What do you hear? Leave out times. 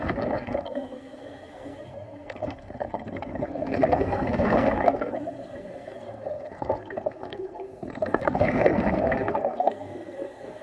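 Scuba regulator breathing underwater.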